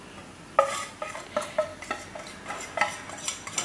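Irregular clinking of a metal wire whisk and a glass cup against a mixing bowl as curd is added to flour, starting about a second in at roughly three or four clinks a second.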